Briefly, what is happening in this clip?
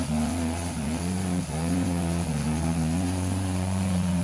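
Engine of a modified Suzuki Jimny off-road 4x4 revving up and down under heavy load as it claws up a steep muddy climb.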